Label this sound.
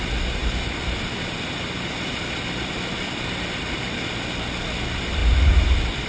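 wind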